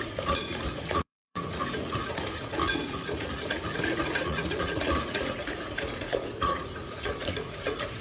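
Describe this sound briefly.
Stainless steel wire whisk beating a wet butter, sugar and egg mixture in a glass mixing bowl.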